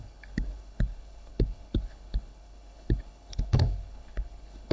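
About a dozen sharp clicks and taps at uneven intervals, a few with a dull low thump: keystrokes on a computer keyboard as an email subject line is typed.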